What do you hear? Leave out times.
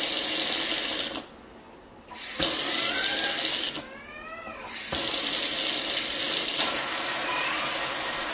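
Water from a Brizo 64025LF pullout kitchen faucet running into the sink.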